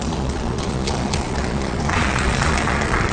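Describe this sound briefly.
Background noise of a large, echoing sports hall.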